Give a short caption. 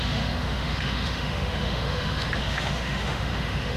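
Claas Lexion 770 combine harvester running steadily at work in wheat.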